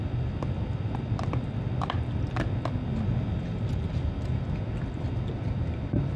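Metal spoon and fork clicking against a plastic food tub a few times as they are laid down, then a stainless steel tumbler set down on a desk with a single knock about five and a half seconds in, over a steady low background hum.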